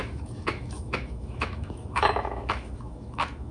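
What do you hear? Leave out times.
Close-miked mouth sounds of chewing a spoonful of masago (smelt roe): quiet, scattered little clicks and pops as the eggs burst.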